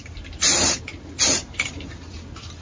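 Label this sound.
spray paint can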